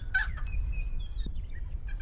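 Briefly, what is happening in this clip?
Wild turkeys calling.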